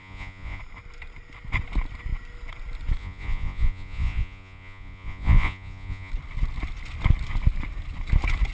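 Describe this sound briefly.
Mountain bike going fast down a dirt trail: wind rumbling on the microphone and the bike rattling and clattering over bumps.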